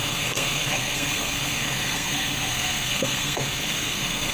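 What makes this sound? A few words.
cleaver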